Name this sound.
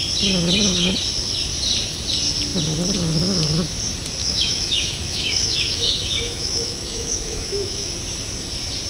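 animal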